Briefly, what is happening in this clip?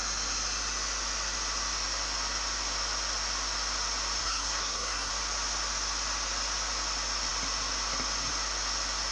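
Resanta handheld heat gun running steadily on its first speed setting, an even hiss of fan and blown hot air, as it heats a seized angle-grinder disc nut to loosen it.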